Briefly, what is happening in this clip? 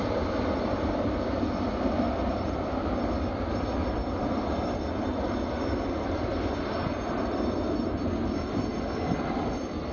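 KDC-10 tanker's three General Electric CF6-50 turbofan engines spooling up to takeoff power: a steady jet rumble.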